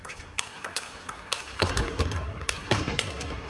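Table tennis rally: the ball clicks off bats and table in quick succession, about three or four hits a second. From about halfway through, heavier low thuds come in under the clicks.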